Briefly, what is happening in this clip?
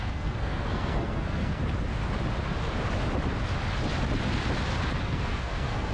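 Rushing whitewater in a high-flowing river, with waves breaking and splashing over the bow of a whitewater kayak as it paddles through. Steady and loud throughout, with heavy wind buffeting on the microphone.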